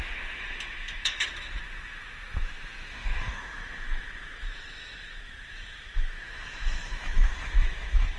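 Running footfalls picked up by a head-mounted GoPro Hero 4 Silver, low thumps about three a second that grow louder from the middle on, over a steady higher hiss.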